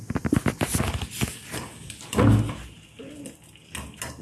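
Kitchen handling sounds: a plastic noodle packet rustling with a quick run of small clicks and knocks, then one louder low thud about halfway through.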